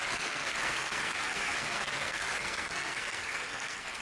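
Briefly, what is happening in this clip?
Concert audience applauding, with a few cheering voices; the clapping holds steady.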